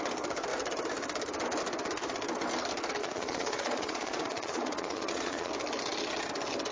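A homemade steel-frame power hammer running with a 4-inch shrinking die, pounding an aluminum gas-tank panel in a fast, even stream of blows as the panel is fed through, shrinking the metal.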